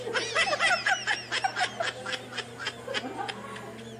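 Women laughing, a quick run of short chuckles and giggles.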